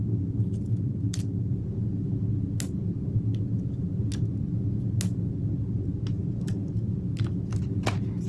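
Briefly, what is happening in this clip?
Hands handling pieces of cardstock and a roll of glue dots: scattered light clicks and taps over a steady low room hum.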